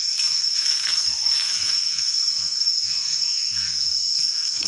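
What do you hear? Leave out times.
Forest insects keeping up a loud, steady high-pitched drone.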